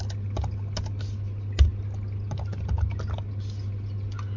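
Typing on a Dell laptop keyboard: a run of quick key clicks through the first three seconds or so, one key pressed harder about two seconds in, over a steady low hum.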